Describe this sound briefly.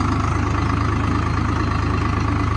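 Diesel farm tractor engine running steadily while the tractor drives along, heard close up from the driver's seat, with an even, fast firing beat.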